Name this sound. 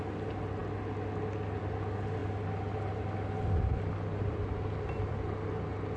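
motor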